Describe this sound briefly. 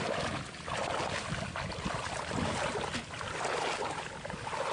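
People wading through shallow floodwater in a flooded rice field: water splashing and sloshing around their legs in uneven strokes.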